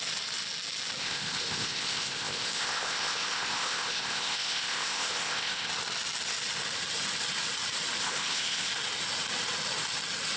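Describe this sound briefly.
Frozen pork belly slices sizzling on a hot, oiled round griddle pan.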